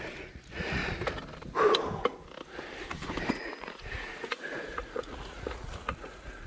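Footsteps swishing through long grass and a mountain bike being pushed uphill beside them, its tyres rustling and its frame giving light clicks and rattles, with wind rumbling on the microphone. The loudest moment is a short burst about one and a half seconds in.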